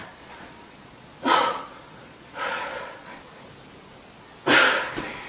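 A woman breathing hard under the strain of holding a low plank: four forceful exhalations, the strongest about one and a half seconds in and near the end.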